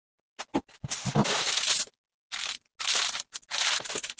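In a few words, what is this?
plastic wrap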